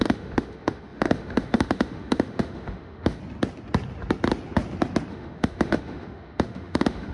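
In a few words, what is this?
fireworks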